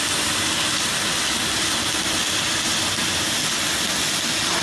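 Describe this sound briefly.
Submerged arc welding rig running along a tank's outside longitudinal seam with its flux feeding and flux recovery system working: a steady hiss with a faint low hum underneath.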